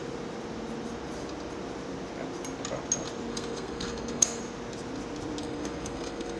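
Small metallic clicks and taps from a brass trumpet's piston valves being fitted into their valve casings, with one sharper click about four and a half seconds in. A steady faint hum runs underneath.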